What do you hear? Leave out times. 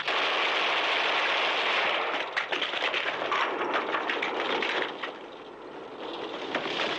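Battle gunfire: a dense crackle of small-arms and machine-gun fire over a steady din.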